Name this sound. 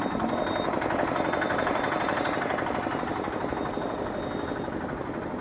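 vehicle engine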